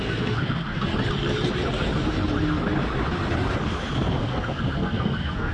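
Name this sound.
police siren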